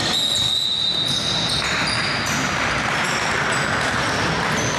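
Referee's whistle blown in one long steady blast near the start, then the echoing noise of the gym with a few short high squeaks of sneakers on the court.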